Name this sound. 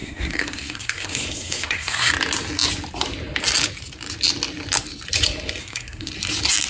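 packet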